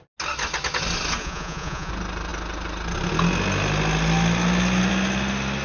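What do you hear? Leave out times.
Engine starting: a brief rapid clatter of cranking.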